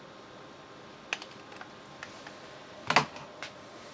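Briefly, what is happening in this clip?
Sharp plastic clicks and knocks from handling an infrared thermometer and the camera.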